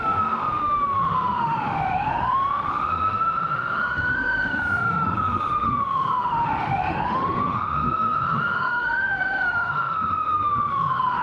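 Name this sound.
siren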